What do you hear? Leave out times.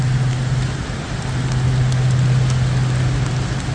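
Steady tropical rain falling on wet pavement, with a low steady hum underneath.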